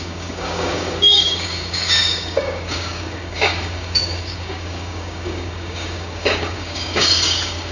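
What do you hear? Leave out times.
Glazed ceramic crockery clinking now and then: about ten sharp knocks with short, bright ringing.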